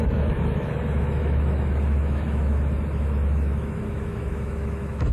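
Steady low rumble of vehicle traffic, with a single short knock near the end.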